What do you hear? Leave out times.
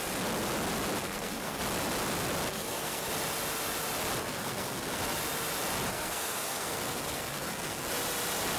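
Electric motor and propeller of a Go Discover FPV plane, upgraded with a bigger motor and ESC, running in flight under a steady rush of air over the onboard camera.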